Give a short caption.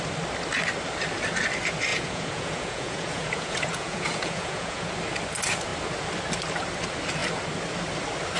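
Scattered sharp clicks and knocks of hands handling things, over a faint steady hiss.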